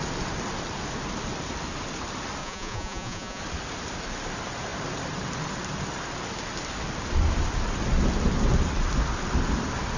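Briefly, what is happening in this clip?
Steady rainfall with rolling thunder.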